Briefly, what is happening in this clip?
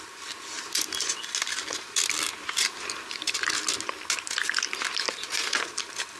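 A sheet of paper rustling and crinkling as hands handle and fold it around matchsticks, with many small irregular crackles and clicks.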